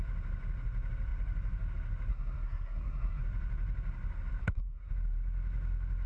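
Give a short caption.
Sport motorcycle engine idling steadily.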